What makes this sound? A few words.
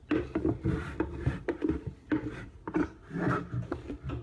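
kitchen utensils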